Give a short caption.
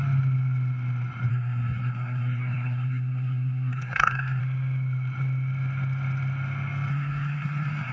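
Caterham 420R's four-cylinder engine running at speed on track, heard from an onboard camera.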